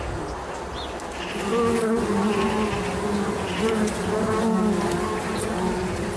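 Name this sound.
bumblebee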